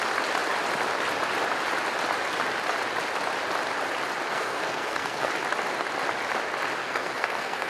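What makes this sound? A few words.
applause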